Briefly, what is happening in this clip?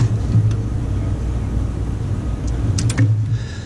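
Torque wrench on the starter mounting bolts clicking.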